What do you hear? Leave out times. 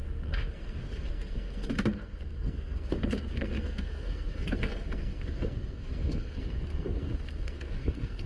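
Wind buffeting the microphone aboard a small fishing boat at sea, with waves washing against the hull and a few scattered knocks on board.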